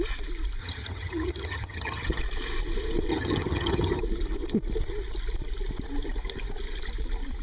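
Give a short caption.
Muffled underwater sound of pool water heard by a submerged waterproof camera: a steady low rumble and gurgling of water moving against the camera.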